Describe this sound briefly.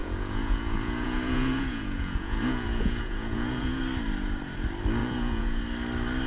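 Enduro dirt bike's engine under hard riding, its pitch rising and falling again and again as the throttle is worked, with knocks and rattles from the bike over rough ground.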